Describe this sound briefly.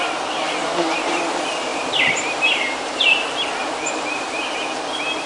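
Bees working a flowering holly tree: a faint hum with the drone of single bees passing now and then, under many short high bird chirps. A few brief low thumps.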